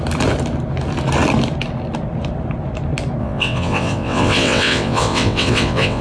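Small makeup items clicking and clattering against each other as a hand rummages through a makeup bag, with plastic packaging crinkling. A sharp click comes about three and a half seconds in, and a quick run of clicks around four and a half to five and a half seconds in.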